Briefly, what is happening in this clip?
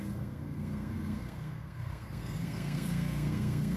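A low engine hum that grows steadily louder.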